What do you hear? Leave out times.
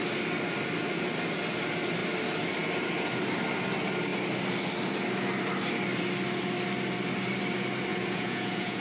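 Automatic car wash running.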